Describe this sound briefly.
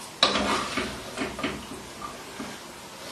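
A spoon scraping and knocking inside an aluminium pressure cooker as biryani rice is scooped out, in a few short, irregular scrapes.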